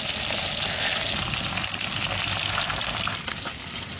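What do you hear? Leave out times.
Boiled potatoes being squeezed and mashed by hand in a bowl.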